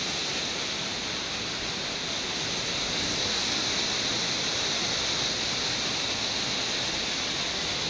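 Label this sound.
stream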